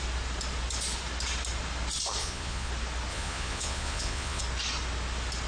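Scattered computer mouse clicks, about a dozen sharp single clicks at irregular intervals, over a faint steady low hum, with one brief louder hiss about two seconds in.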